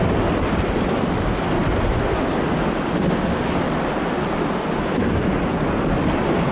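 Rushing whitewater of a river rapid churning around a raft, a steady loud wash, with low wind rumble on the microphone and a couple of brief knocks.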